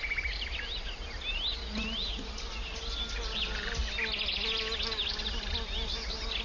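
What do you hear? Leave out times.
Summer outdoor ambience: small birds chirping, with several quick trills, over a steady buzz of insects.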